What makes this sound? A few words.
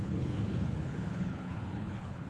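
background noise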